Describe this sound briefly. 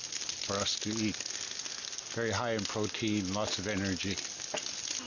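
A man talking in several short phrases over the continuous sizzle and crackle of buffalo steaks grilling on a grate over a wood fire.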